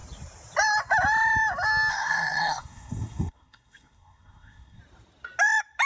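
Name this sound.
rooster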